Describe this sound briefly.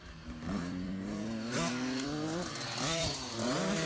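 Small kids' dirt bike engines revving up and down as they ride the track, the pitch repeatedly climbing and dropping through the gears.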